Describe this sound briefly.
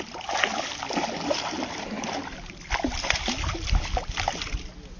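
Water splashing and sloshing at a boat, with many small knocks and clicks mixed in.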